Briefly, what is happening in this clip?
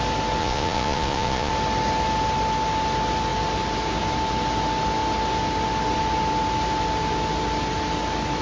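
Belt-driven centrifugal wet shell transport fan of a palm oil mill, with its electric motor, running steadily: an even rushing noise with a steady high whine over it.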